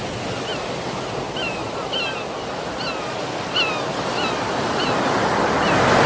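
Surf washing on a shore, fading in and growing steadily louder, with a string of short falling bird calls repeating about every half second to second.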